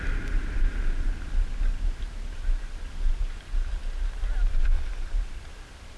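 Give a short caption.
Wind buffeting a GoPro's microphone during a ski descent, a fluctuating low rumble, with the hiss of skis sliding on packed snow.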